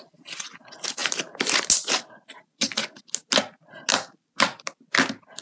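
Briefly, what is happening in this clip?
Glittery red slime being kneaded, pressed and poked by hand, giving a run of irregular sharp clicks and crackling pops, with a few short pauses.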